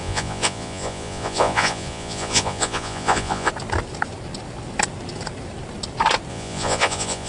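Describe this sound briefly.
Wooden jigsaw puzzle pieces clicking and tapping irregularly as hands pick them up, slide them and set them down on a cork board.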